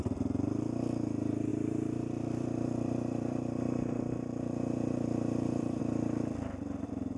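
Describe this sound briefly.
Honda XR600R's air-cooled single-cylinder four-stroke engine under way, running at low revs with its separate firing pulses audible.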